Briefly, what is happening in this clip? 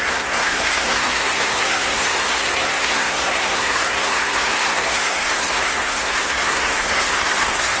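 Large studio audience applauding, a steady, even clapping throughout.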